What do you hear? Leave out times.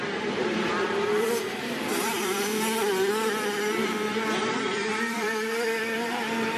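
Classic 50cc two-stroke motocross bikes racing, their engines revving up and down with a wavering, rising-and-falling pitch, often more than one engine at a time.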